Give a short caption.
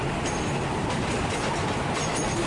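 Hitachi diesel multiple unit running along the track, its wheels clicking irregularly over rail joints and points.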